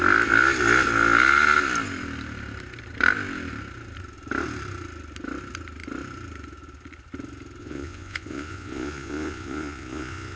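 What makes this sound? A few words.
ATV engine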